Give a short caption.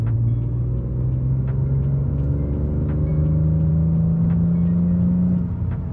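Stroked 3.0-litre BMW M52 inline-six in an E36, heard from inside the cabin, accelerating at part throttle.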